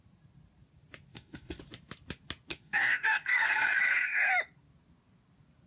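Red junglefowl rooster crowing once, a pitched call of under two seconds that falls at the end. It comes right after a quick run of about ten sharp claps.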